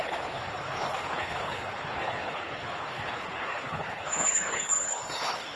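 Train moving away, its rumble fading steadily, with a brief high squeal about four seconds in.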